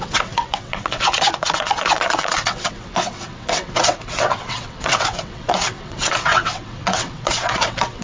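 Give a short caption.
Steel taping knife mixing wet drywall compound in a metal mud pan.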